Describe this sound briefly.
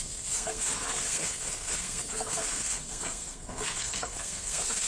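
Handfuls of finely shredded cabbage and carrot being tossed and mixed by hand on a glass tabletop: a soft, crisp rustling with a few light crunches.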